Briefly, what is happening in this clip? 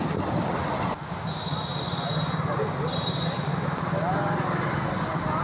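Street traffic on a busy road: motorcycle engines and road noise running steadily.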